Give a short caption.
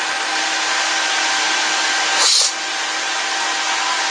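Steady whir of a small electric motor.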